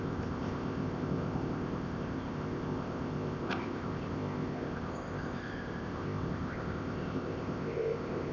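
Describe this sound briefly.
Steady low background din of a busy shopping mall.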